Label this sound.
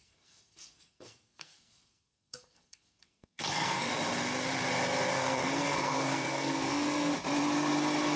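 hand blender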